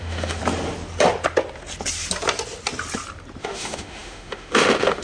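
Plastic cordless-tool battery chargers knocking and clattering as they are handled and moved about, a few separate knocks and rattles with the loudest clatter near the end.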